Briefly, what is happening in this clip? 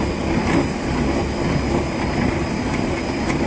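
Heavy radio-controlled concrete floor grinder running steadily as it grinds a thick resin coating off a concrete floor: a loud continuous rumble with a faint steady high whine.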